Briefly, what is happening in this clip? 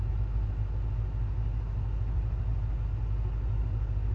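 A vehicle engine idling steadily, a constant low rumble.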